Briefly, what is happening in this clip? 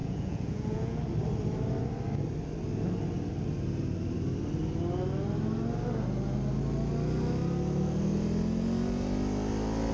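KTM 1290 Super Duke R's V-twin engine accelerating up through the gears, its pitch climbing and dropping back at each upshift. Wind noise on the microphone grows with the speed.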